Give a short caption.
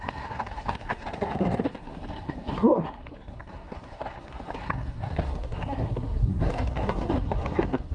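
Mountain bike descending a rough downhill trail, heard from a GoPro on the rider: steady tyre roar over dirt and rock, the bike's chain and frame rattling, with wind rumbling on the microphone.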